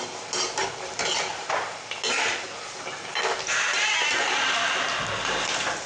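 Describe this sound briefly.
Besan onion fritters deep-frying in hot oil in a kadai, sizzling, with sharp clinks and scrapes of a metal spoon against the pan.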